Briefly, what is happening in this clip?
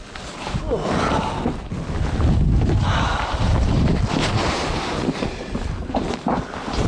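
A person crawling over loose rock in a narrow cave passage: clothing rubbing against the camera and knees and gloved hands scraping and knocking on stones.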